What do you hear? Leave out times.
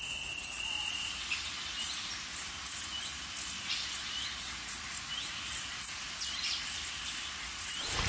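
Night chorus of crickets: a dense, very high chirring with a steady, slightly pulsing trill lower down.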